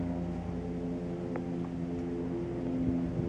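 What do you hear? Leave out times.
Helicopter flying low overhead: a steady drone of engine and rotor hum that slowly grows louder as it comes nearer.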